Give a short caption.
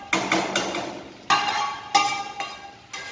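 A spatula scraping and knocking against a non-stick frying pan as cooked rice and scrambled egg (bhurji) are stirred and mixed together. The strokes come in quick repeated runs with light clinks of the pan.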